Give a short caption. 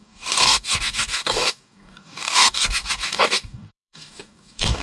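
Kitchen knife slicing lemongrass stalks and garlic on a round wooden chopping block, in bursts of quick cutting strokes.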